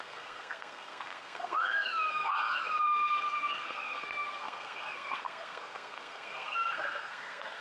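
Orca calls: a few drawn-out pitched calls that swoop up and then slide down and hold, the first about one and a half seconds in and a longer one just after, with a flatter call near the end, over a steady hiss of water noise.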